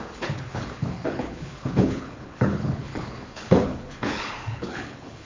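Footsteps of several people climbing a staircase: an uneven run of thuds and scuffs, a few of them sharper and louder, the sharpest about three and a half seconds in.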